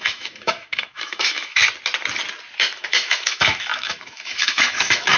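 Plastic press-on false nails clicking and rattling in their clear plastic packaging as the packs are handled and opened: an irregular string of sharp little clicks and crinkles.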